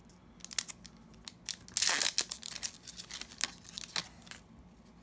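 Foil wrapper of a hockey card pack crinkling and tearing as it is opened, with scattered sharp crackles and one louder burst of crinkling about two seconds in.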